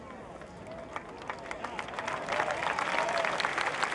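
Large crowd applauding, the clapping swelling from sparse to dense over a few seconds, with scattered voices calling out.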